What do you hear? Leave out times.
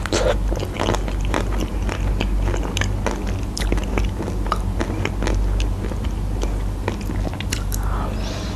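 Close-miked eating sounds of chocolate-coated ice cream: soft biting and chewing with many sharp, irregular wet mouth clicks and smacks.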